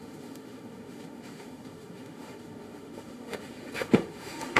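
Gloved hands handling a foam meat tray in a stainless steel sink: a few light knocks and taps in the last second and a half, after a stretch of low, steady room noise.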